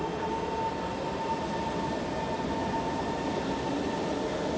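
SMRT C151 electric metro train pulling out of the station and gathering speed, its traction motors giving a rising whine over a steady rumble of wheels on rail.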